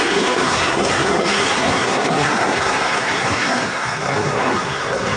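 Hornby OO-gauge Thomas the Tank Engine model pulling Annie and Clarabelle coaches around the track: a steady whir of the small electric motor and wheels running on the rails. By its owner's account the model still needs a good running session to run in.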